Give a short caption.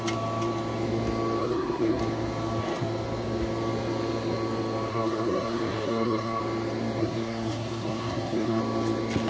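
Kirby Heritage II upright vacuum cleaner running steadily, its motor hum and fan whine with lots of crunch: debris picked up off the rug crackling through the fan as frequent sharp clicks. The hum breaks a few times with a short rush of air as the vacuum is pushed over the rug.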